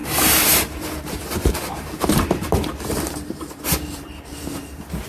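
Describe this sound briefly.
Sewing machine being jiggled and worked out of its foam packing insert in a cardboard box: scraping and rubbing of plastic against foam and cardboard, with scattered knocks.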